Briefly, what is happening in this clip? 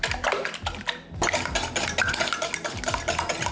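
Wire whisk beating eggs in a glass measuring jug: a fast, steady run of clinks as the wires strike the glass.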